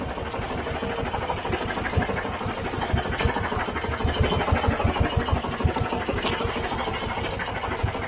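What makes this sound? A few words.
boat engine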